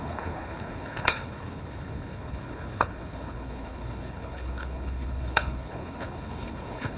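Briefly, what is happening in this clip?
Sharp metal clicks and knocks of Honda EX5 gearbox parts as the starter shaft is worked into the crankcase among the gears: three distinct clinks.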